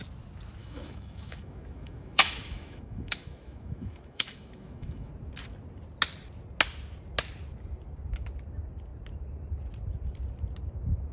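Dry wood cracking: about six sharp, loud snaps spread over five seconds, with a few fainter clicks after them. A soft hiss comes in the first second and a half.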